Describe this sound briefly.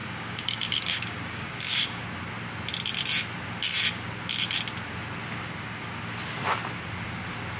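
Hand socket ratchet clicking in short spurts as bolts on an automatic transmission's valve body are worked. A steady low hum runs underneath.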